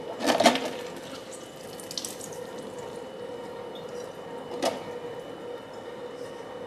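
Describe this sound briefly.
Hot water poured from a wok through a mesh strainer into a kitchen sink, splashing and tapering off. After a clank.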